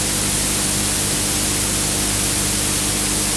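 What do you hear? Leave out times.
Steady hiss with a low hum running under it, unchanged throughout. This is the noise floor of an old film transfer with no recorded sound, not the railway itself.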